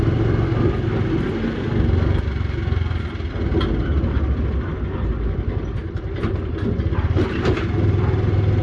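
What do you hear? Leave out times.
Engine of the vehicle carrying the camera, running as it drives slowly along a street.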